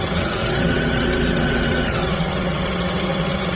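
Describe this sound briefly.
Cordless drill running, drilling holes in the battery box's metal rail. The motor pitch steps up and down several times and holds at each speed as the trigger is eased and squeezed.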